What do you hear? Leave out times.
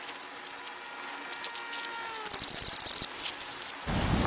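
Sped-up, high-pitched audio from a fast-forwarded stretch of hand-digging in sand.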